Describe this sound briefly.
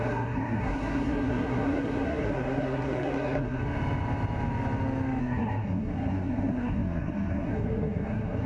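Ford Escort race car's engine at full racing effort, heard from inside the cockpit: its note climbs steeply and drops sharply again and again as the driver works up and down the gears.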